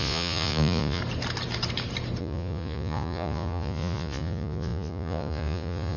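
Wet hands lathering soap: faint irregular squelching and rubbing, with a soft knock about half a second in, over a steady low hum.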